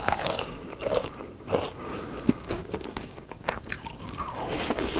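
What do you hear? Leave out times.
Close-up eating of tanghulu: repeated biting and crunching as the hard candied-sugar shell cracks between the teeth, with chewing in between.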